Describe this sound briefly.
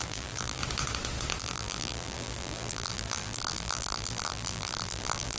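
Long fingernails tapping and scratching quickly on a silver hexagonal Fenty Beauty makeup compact.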